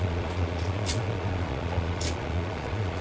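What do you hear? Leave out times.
Garlic cloves being peeled by hand: a few light, sharp crackles and clicks of papery skin, spaced irregularly, over a steady low hum.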